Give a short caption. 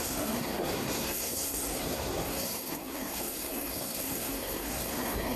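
A Norfolk Southern freight train rolling past with its diesel locomotives and a string of empty flatcars, the wheels clattering on the rails.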